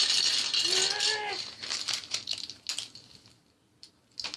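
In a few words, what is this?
toy bricks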